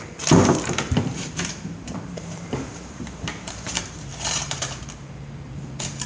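Foil wrapper crinkling, with scattered small clicks and rustles as a chocolate egg is handled and broken open by hand; the sharpest click comes about half a second in.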